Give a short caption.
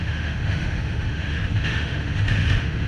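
Suzuki GSX-R1000 K8's inline-four engine running at road speed, with wind rushing over the microphone.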